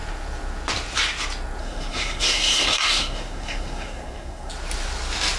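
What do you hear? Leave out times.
Handling noises of a plywood saw guide being turned over and laid on foam board.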